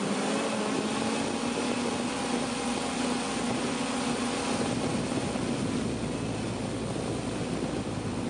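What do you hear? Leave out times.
Multirotor (octocopter) drone's electric motors and propellers in flight: a steady buzzing hum whose pitch wavers slightly as the motors adjust, over a constant hiss.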